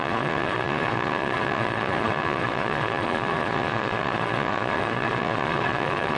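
Steady whirring hum of a running fan or air-conditioning unit, even throughout, with a few faint light clicks near the end.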